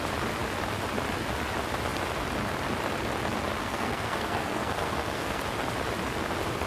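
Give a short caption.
Heavy rain falling steadily on a street and parked cars.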